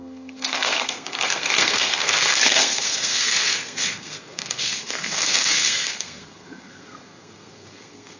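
Sheet of brown kraft paper crinkling and rustling as hands lay it down and smooth it flat, for about six seconds with a short lull midway.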